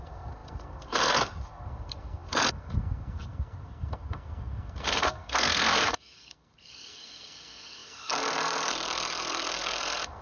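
Cordless drill driving screws into lumber: several short bursts, then one steady run of about two seconds near the end.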